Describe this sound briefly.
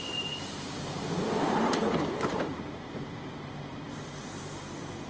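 London Underground 1992 tube stock train at a platform.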